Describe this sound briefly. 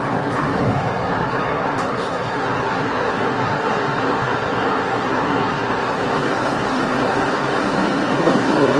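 Colchester metal lathe running steadily at slow speed, its chuck spinning an off-centre triple clamp that is slightly out of balance.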